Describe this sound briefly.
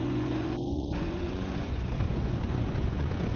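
Triumph Tiger 1050's three-cylinder engine running while riding.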